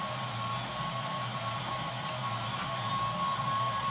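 Home-built SmartRap-style 3D printer running a print: a steady mechanical whirr with a thin, steady high whine.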